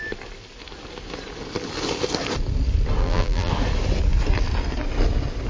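Mountain bike riding downhill: wind rushing over the action camera's microphone, mixed with rattling and knocks from the tyres and frame on the trail. The noise builds from about one and a half seconds in and drops away suddenly near the end.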